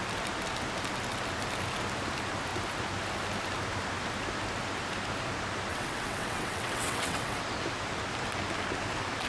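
Steady rushing of a flowing river. About seven seconds in there is one sharp crinkle, and near the end two small clicks, from a packet being handled.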